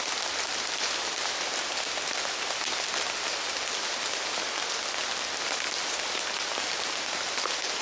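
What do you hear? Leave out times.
Light rain pattering on leaves and leaf litter: a steady hiss scattered with small sharp drop ticks.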